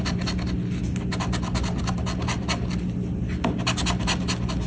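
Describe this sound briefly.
A metal coin scraping the coating off a scratch-off lottery ticket in quick, repeated strokes.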